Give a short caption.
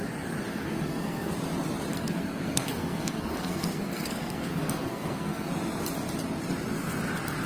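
Handheld gas blowtorch burning steadily with a constant hiss of flame as it singes the skin of raw chicken.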